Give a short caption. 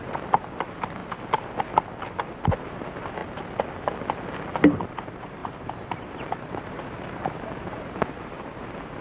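Horse's hooves clip-clopping on a dirt track.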